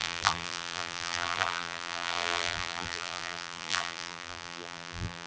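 Shallow muddy water sloshing and splashing as people wade through it barefoot, with a few sharp splashes, the loudest about three and a half seconds in.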